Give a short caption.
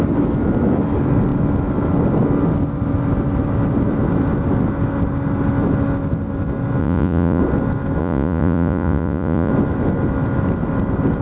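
Yamaha MT-125's single-cylinder four-stroke engine running at a steady cruising speed, a steady hum under the rush of wind and road noise, heard from the rider's helmet camera.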